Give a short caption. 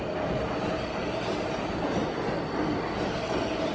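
R188 subway train pulling out of the station.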